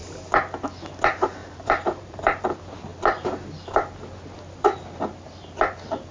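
Kitchen knife chopping cucumber on a wooden chopping board: slow, irregular knocks of the blade against the wood, roughly one or two a second.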